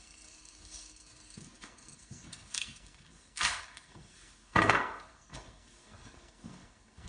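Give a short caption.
A few sharp knocks and thumps, with quieter clicks between.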